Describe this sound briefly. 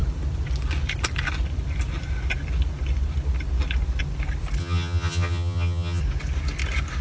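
Close mouth sounds of chewing a caramel pecan cinnamon roll, with small wet clicks and ticks over a steady low hum.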